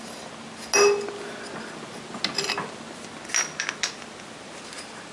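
Small metal engine parts clinking and tapping as a piston is fitted onto the connecting rod: one sharp, ringing metallic clink about half a second in, then a few lighter clicks and taps.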